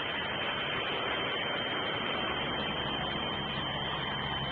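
Steady hiss of the nest camera's outdoor microphone with a constant thin high whine, and a low steady hum that comes in about halfway through. No eagle calls are heard.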